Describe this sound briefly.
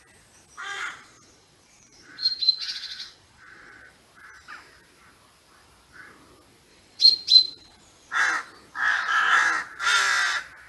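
Birds calling: a string of separate harsh calls.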